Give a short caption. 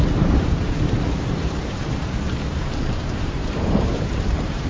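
Heavy rain pouring steadily onto the ground and leaves.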